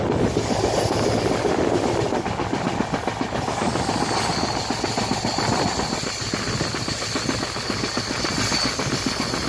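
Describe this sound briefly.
Indian Railways sleeper coach running on the rails, heard from inside the coach: a fast, even clatter of wheels over track with the repeated knock of a flat wheel.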